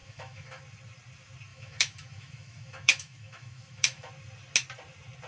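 Kitchen scissors snipping the claws off boiled chicken feet: four sharp snips about a second apart, with fainter clicks of the blades between, over a low steady hum.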